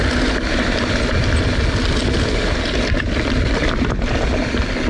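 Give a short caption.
Wind rushing over the microphone, with tyre and frame noise, during a bicycle descent.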